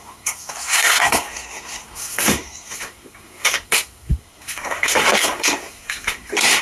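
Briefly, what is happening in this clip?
Hands setting a computer mouse and a laptop down on a folding laptop table: irregular knocks and taps mixed with short rustling scrapes.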